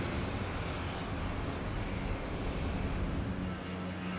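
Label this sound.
aircraft engine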